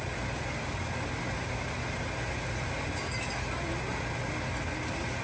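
Steady low rumble and hiss of a kitchen range hood exhaust fan running over pots of evaporating birch sap, with a couple of faint clinks about halfway through.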